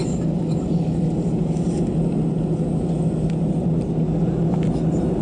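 Airbus A319-111 cabin noise on the ground: the CFM56 engines at low thrust give a steady, even hum with a constant low drone. It does not rise in pitch, so this is taxi power, not the takeoff run.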